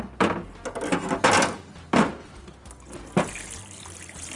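Kitchen items clattering as a worktop is cleared: a series of knocks and bumps, about six in the first three and a half seconds, ending with a plastic chopping board set down against the back counter.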